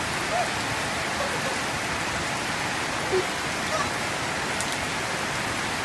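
Heavy rain falling steadily on a yard, an even hiss that holds at one level throughout.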